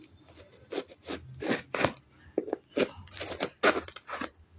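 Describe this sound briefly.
A cardboard parcel sealed with packing tape being torn open by hand, a string of short, irregular rips and scrapes of tape and cardboard.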